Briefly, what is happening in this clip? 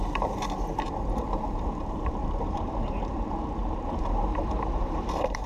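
Riding noise from a moving bicycle heard on the bike-mounted camera: a steady, muffled wind rumble with frequent rattles and clicks as the bike rolls over sidewalk and pavement seams.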